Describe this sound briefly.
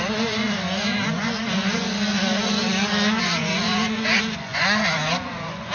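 Dirt bike engines revving up and down as the bikes ride a motocross track, their pitch rising and falling through gear changes, with more than one bike heard at once.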